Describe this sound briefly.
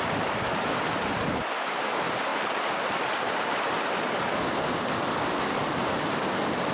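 Water rushing and splashing steadily over the low steps of a fish ladder, a continuous loud rush that shifts slightly in tone a few times.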